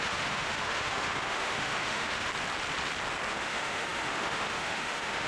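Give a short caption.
Onboard-camera audio from an FPV Raptor model plane in flight: a loud, even rush of airflow over the plane and microphone, with a steady hum from the plane's electric motor.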